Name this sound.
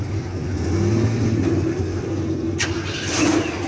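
car engine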